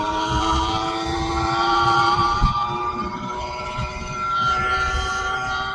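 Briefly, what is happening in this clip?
A 110cc two-stroke engine on a motorized bicycle running under throttle.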